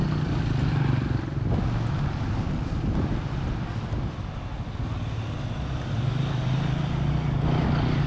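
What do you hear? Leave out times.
Busy city street traffic: a steady mix of passing vehicle engines and road noise.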